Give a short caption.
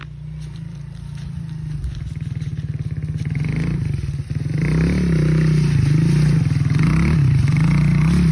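Small motorcycle engine riding past close by over rough forest ground, its revs rising and falling with the throttle.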